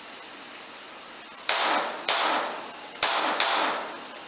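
Four gunshots from a short AR-style rifle, in two quick pairs about a second apart, each a sharp crack trailing off briefly.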